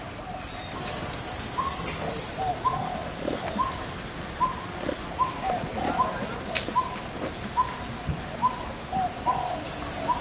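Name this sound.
bird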